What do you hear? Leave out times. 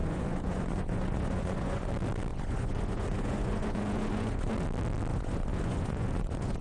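Porsche 968's four-cylinder engine running hard and very loud.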